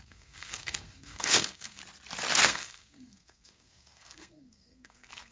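Dry fallen leaves crackling and rustling as the leaf litter is disturbed, in two short loud bursts about a second apart, then fainter rustles.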